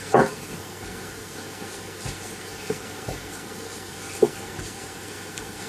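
Wooden rolling pin working pie dough on a floured silicone baking mat: one loud knock about half a second in, then a handful of softer, scattered thuds.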